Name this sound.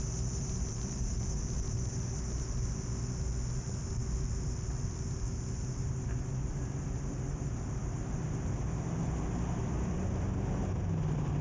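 cicada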